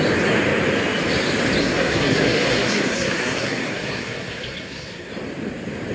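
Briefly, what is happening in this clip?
Wind rushing over an action camera's microphone, swelling and easing in gusts.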